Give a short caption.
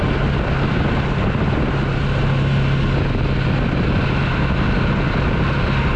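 Polaris 570 four-wheeler's single-cylinder engine running steadily at an even speed while the ATV is ridden along a trail.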